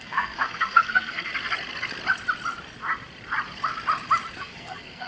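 Battery-operated dog toy running with a steady high whine, over a string of short, irregular squeaky chirps.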